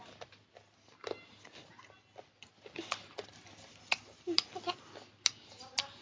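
A person chewing a mouthful of a green lafa-leaf dish with the mouth close to the microphone. Sharp crackles and clicks of chewing come thickest from about halfway through to near the end.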